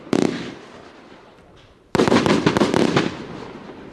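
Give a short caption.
Riakeo Peking Opera 3X firework cake, a 241-shot barrage of 20 to 30 mm tubes, firing dense volleys of shots in runs broken by short lulls.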